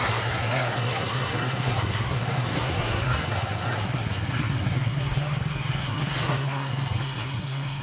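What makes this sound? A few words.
jeepney engine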